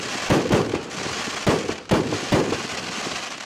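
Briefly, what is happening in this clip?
Raccoon Fireworks 'Intertwined' 24-shot, 500-gram consumer cake firing: about six quick shots.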